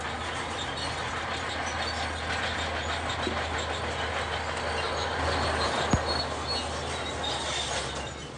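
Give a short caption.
Heavy diesel construction machinery running continuously over a steady low hum.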